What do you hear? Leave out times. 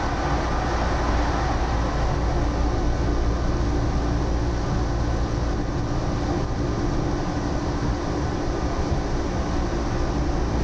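Orlyval's VAL 206 rubber-tyred automated light metro running at speed, heard from inside the car.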